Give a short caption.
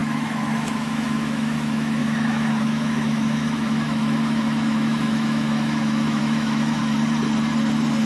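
Engine of a Shaktiman boom sprayer running at a steady speed with an even hum, slowly growing louder as the machine drives closer.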